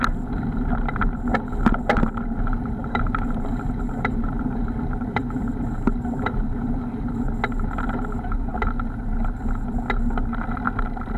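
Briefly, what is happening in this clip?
Steady wind and riding noise picked up by a camera on a mountain bike rolling along a dirt track.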